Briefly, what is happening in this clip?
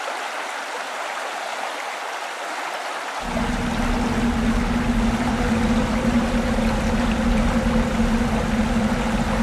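Steady rushing of river water.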